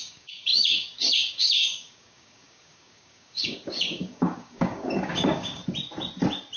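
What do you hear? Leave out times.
Newly hatched Ayam Cemani chicks peeping.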